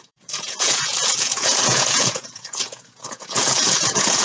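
Bubble wrap crinkling and crackling as it is handled and pulled open, in two bouts with a short lull between.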